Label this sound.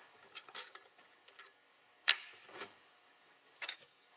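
spray gun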